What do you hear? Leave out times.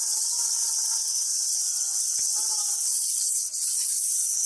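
Handheld angle grinder running with a sanding disc against a meat cleaver's brass handle.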